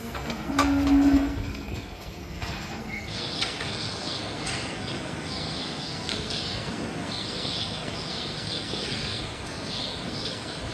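Small birds chirping busily in a dairy cow barn, quick chirps repeating over steady barn background noise. About half a second in there is a brief loud low tone, the loudest thing here.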